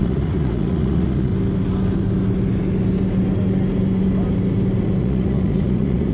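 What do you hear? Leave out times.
Hovercraft engines and fans heard from inside the passenger cabin: a loud, steady drone with a deep hum.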